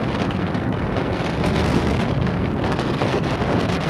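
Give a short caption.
Steady wind buffeting the microphone as an inflatable boat runs at speed, over the running of its Golfstream (Parsun) T8 8 hp two-stroke outboard motor.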